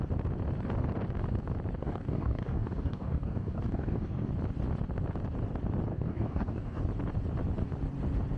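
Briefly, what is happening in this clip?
Speedboat under way at speed: a steady engine drone mixed with rushing water and wind buffeting the microphone.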